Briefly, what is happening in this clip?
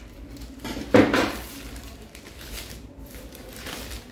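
Plastic courier pouch being slit open and pulled apart by hand: a string of short crinkling, tearing rustles.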